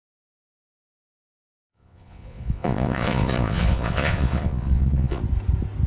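Silent for about two seconds, then a low hum fades in with a run of sharp clacks and knocks: a metal cupcake tray being handled at an open oven, clattering against the oven racks.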